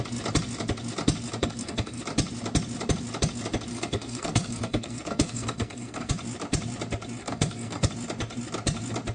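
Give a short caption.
Cushman Type X stationary engine running, its exhaust firing in sharp beats at a regular pace over a steady mechanical clatter.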